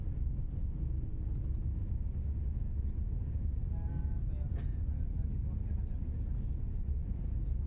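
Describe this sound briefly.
Steady low rumble of a bus's engine and tyres on the road, heard from inside the moving cabin.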